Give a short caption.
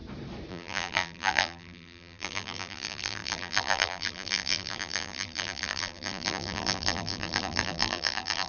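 Powdered-sugar sifter being shaken over a roll.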